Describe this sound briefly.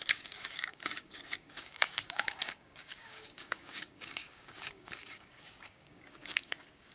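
Paper crinkling and rustling as fingers handle and fluff the cut-paper fringe of a paper puppet.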